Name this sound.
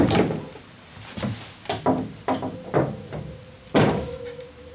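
power drill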